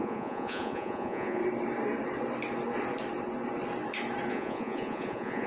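Close-up eating sounds: chewing a mouthful of chicken and rice, wet mouth noises, and about five sharp clicks of a fork, over a faint steady hum.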